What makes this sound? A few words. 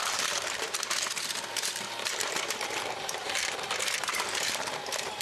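toy cars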